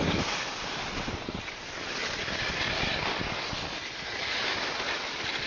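Steady hiss of wind on a phone's microphone, with irregular soft crunches and knocks of boots on snow.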